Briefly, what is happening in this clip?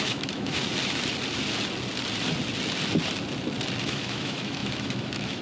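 Heavy rain pattering on a car's roof and windscreen, heard from inside the moving car.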